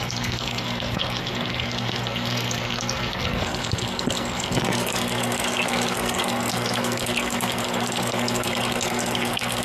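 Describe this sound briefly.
Aquarium water trickling and dripping steadily, as from a filter outflow, with many small ticks of drops and a low steady hum underneath.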